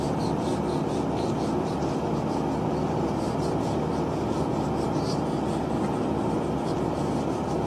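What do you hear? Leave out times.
Wooden massage stick pressing and rubbing over oiled skin, faint scratchy ticks and rubbing, over a steady low hiss.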